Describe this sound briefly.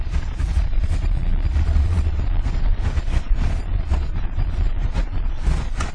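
Off-road 4x4 engine running under load, heard from inside the cab as a loud steady low rumble, with frequent knocks and rattles as the vehicle jolts through muddy ruts.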